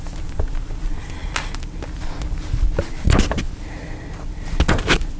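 A few scattered knocks and thumps from puppets being handled behind a chair-back stage, the loudest a little before the middle and two quick ones near the end.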